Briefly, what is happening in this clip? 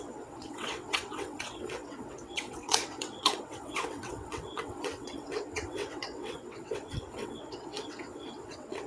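Close-up eating sounds: wet chewing and lip smacks, with the soft squish and clicks of fingers mixing rice and curry on a steel plate. Short irregular clicks come all the way through.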